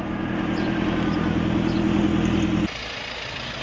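A vehicle engine running steadily at idle, which cuts off abruptly about three seconds in, leaving a quieter background of outdoor noise.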